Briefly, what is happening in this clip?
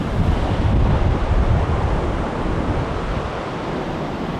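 Steady rush of river water spilling over a low concrete dam's spillways.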